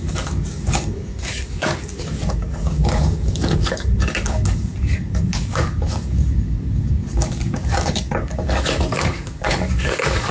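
Paper banknotes rustling and a clear plastic zippered cash pouch in a ring binder crinkling as they are handled, with many short clicks and snaps; the sharpest snap comes about one and a half seconds in.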